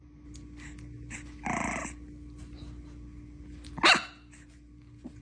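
A young bulldog puppy gives one short, sharp bark about three and a half seconds in, the loudest sound. A softer, brief growly sound comes about one and a half seconds in, over a faint steady hum.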